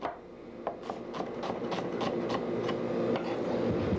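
Chef's knife chopping onion on a wooden cutting board, a quick run of knocks about three or four a second. Under it a steady hum grows louder from about a second in.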